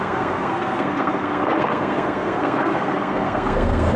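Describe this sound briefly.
Tractor engine running steadily while digging.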